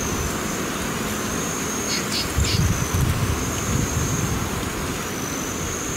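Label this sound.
insect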